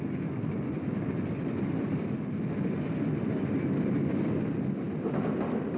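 A freight train running, a steady rumbling noise without a distinct beat that swells a little toward the middle and eases near the end. It is dull-toned, with the highs cut off as on an old film soundtrack.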